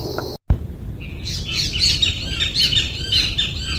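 Morning bird chorus: many small birds chirping in quick, overlapping calls, starting about a second in. Before that, a steady cricket trill cuts off abruptly.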